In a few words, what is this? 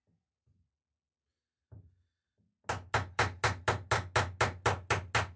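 hammer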